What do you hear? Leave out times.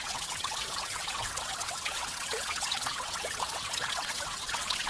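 Small garden pond fountain spraying thin jets of water that fall back onto the pond surface, a steady splashing trickle made of many small droplet impacts.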